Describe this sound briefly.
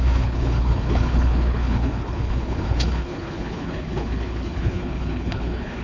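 Mercury outboard motor running steadily with the boat under way, a deep drone with wind and water rushing past.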